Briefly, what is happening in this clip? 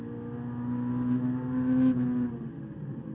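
Honda S2000 race car's four-cylinder engine, heard from inside the cabin, pulling hard on a track lap. Its pitch rises and falls as it is worked through the gears, with several short, loud peaks at high revs.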